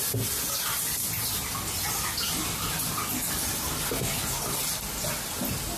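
Kitchen tap running hot water, heard faintly across the room as a steady hiss that eases off about five seconds in, with a sharp knock about half a second in and a couple of lighter knocks later.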